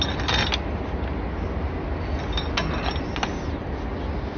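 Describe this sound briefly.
Red pipe wrench clicking and clinking against a steel meter union as the union is tightened onto its Teflon-taped threads. The clicks come at irregular intervals, several of them, over a steady low rumble.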